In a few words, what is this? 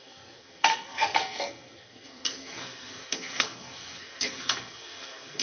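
stirring pan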